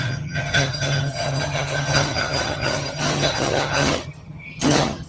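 Chipping hammer tapping rapidly on a steel plate, knocking slag off a freshly laid stringer weld bead, with a couple of louder single knocks near the end.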